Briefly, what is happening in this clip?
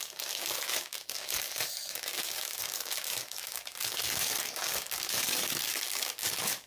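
Plastic packaging crinkling and rustling as a rolled diamond-painting canvas is unwrapped by hand.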